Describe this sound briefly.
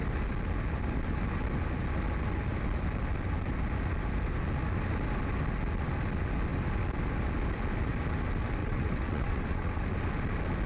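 Steady drone of a single-engine light airplane's piston engine and propeller in level flight, mixed with wind rushing over the outside-mounted microphone; it holds unchanged throughout.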